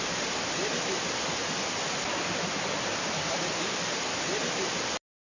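Steady rush of a waterfall cascading over rock, cutting off abruptly about five seconds in.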